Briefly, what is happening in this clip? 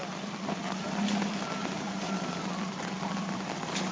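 Jeep Wrangler engine running steadily at low revs while it crawls up out of a rocky riverbed.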